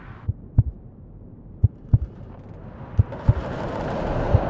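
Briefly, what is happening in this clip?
Sound-design heartbeat thumps in lub-dub pairs under a swell of noise and held tones.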